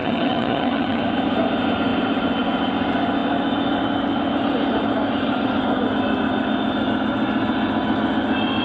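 O scale model freight train rolling past on three-rail track, with a steady, even rumble of wheels on the rails and running motors.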